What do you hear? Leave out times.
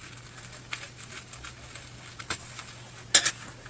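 Plastic highlighting cap crinkling and rustling as strands of hair are pulled through its holes.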